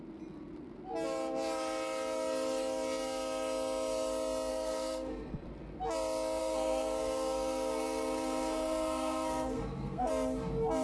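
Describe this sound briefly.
Low rumble of an approaching diesel freight train.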